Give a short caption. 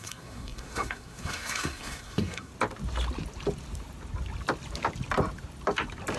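Fishing net being handled by hand along the side of a small boat: irregular sharp clicks and knocks as the net and hands strike the hull, over a low rumble of wind on the microphone.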